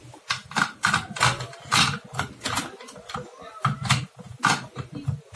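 Plastic Duplo toy pieces clicking and knocking against a table as the toy truck and figures are handled: a run of sharp, irregular clicks, about one or two a second.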